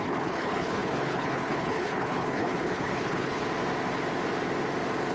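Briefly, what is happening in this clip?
Small diesel ferry's engine running steadily under way, a constant drone with an even hum.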